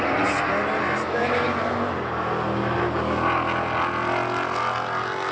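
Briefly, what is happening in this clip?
Two drag cars, a late-model Ford Mustang and a 1960s sedan, launching and accelerating hard down the strip, engines revving up in pitch through the run.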